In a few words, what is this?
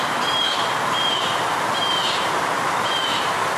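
bird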